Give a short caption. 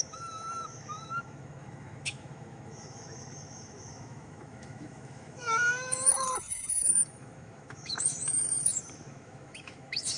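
Infant long-tailed macaque crying: a few faint whimpers.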